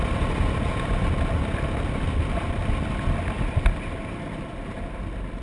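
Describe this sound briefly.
Racing kart engine running at speed on a dirt track, its pitch holding steady.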